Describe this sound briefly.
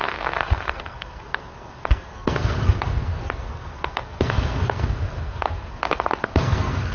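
Aerial firework shells bursting in a long irregular string of sharp bangs and pops.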